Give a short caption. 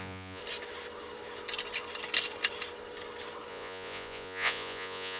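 Hands handling the plastic and metal chassis of a CD changer and fitting its flat ribbon cable.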